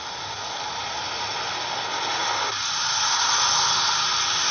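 Rushing noise of a car driving by, swelling over the first three seconds and then holding steady. It comes from a film soundtrack re-recorded off a room's speakers.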